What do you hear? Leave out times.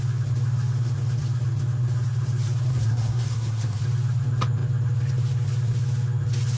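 A steady low hum.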